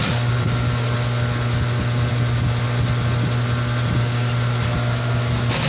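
Industrial sewing machine with its motor humming steadily, breaking into short runs of stitching at the start and again about five and a half seconds in.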